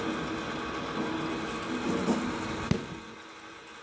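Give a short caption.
Steady motor hum of a batting-cage pitching machine.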